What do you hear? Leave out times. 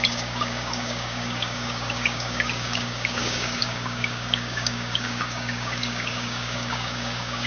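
Aquarium air bubbles rising and breaking at the water surface, making irregular small drips and pops over a steady low hum from the tank's equipment.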